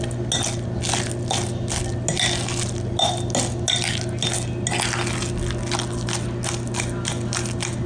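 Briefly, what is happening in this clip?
A metal fork clinking and scraping against a glass bowl as it stirs cream into mashed avocado.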